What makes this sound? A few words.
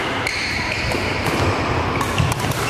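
badminton rally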